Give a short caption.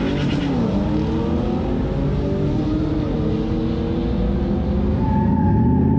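Pickup truck's engine revved in repeated rising and falling sweeps.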